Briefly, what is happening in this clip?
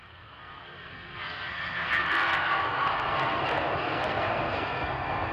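Airbus A320-family twin jet on its takeoff roll and climb-out.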